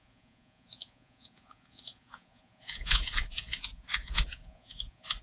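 Typing on a computer keyboard: a few separate clicks about a half to two and a half seconds in, then a quick run of keystrokes with low thumps as an IP address is typed in.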